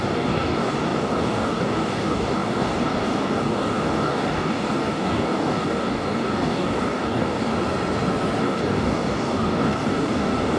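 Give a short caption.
Freight train of tank wagons rolling past.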